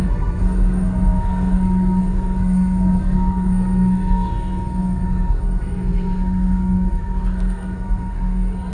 völklingen, völklinger hütte, gebläsehalle
gebläsehalle des weltkulturerbes, hier mit klängen einer permanenten installation von stephan mathieu
soundmap d: social ambiences/ listen to the people - in & outdoor nearfield recordings